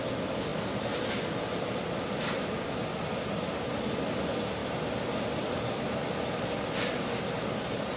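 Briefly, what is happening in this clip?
A row of flat radiant gas burners and their air blower running with a steady rushing hiss.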